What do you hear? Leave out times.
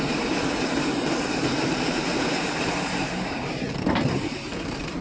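Mountain bike rolling along a concrete path: a steady noise of tyres and moving bike.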